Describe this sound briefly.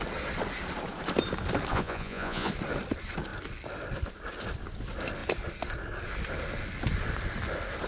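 Mountain bike descending a dirt forest trail at speed.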